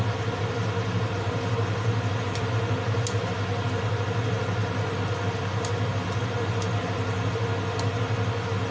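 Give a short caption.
Steady low mechanical hum, with a few faint clicks of a metal spoon against the pot as the soup is stirred.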